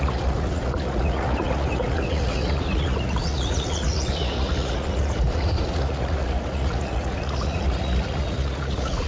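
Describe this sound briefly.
Steady rushing noise with a low rumble, broken by scattered small clicks and a few faint, short, high chirps.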